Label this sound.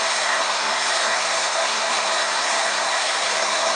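popcorn machine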